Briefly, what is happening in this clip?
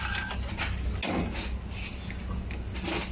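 Hand tools and metal parts clinking and knocking at irregular intervals at the flywheel of a MAN TGS truck engine, its gearbox removed for a clutch change.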